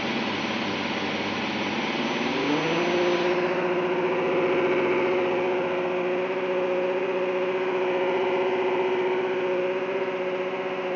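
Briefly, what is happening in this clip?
47cc Chuanqi V12 model petrol engine being spun over by an electric drill on its crank pulley, the drill motor whining steadily.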